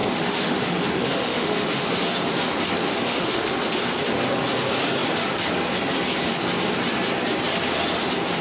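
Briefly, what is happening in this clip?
Assembléon iFlex T2 SMT pick-and-place machine running at speed: a steady mechanical whir filled with fast clicking from the placement heads and feeders.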